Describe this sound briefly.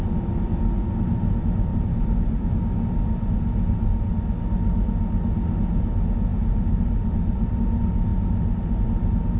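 Car driving on the road: a steady rumble of tyres and road noise with a faint, thin, steady whine.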